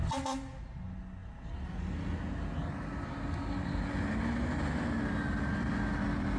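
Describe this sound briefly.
Fire engine pulling out with its engine rumbling.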